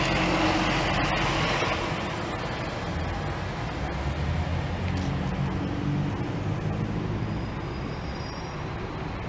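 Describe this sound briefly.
Road traffic on a town street: route buses and cars driving past, with a steady engine drone and tyre noise. Late on.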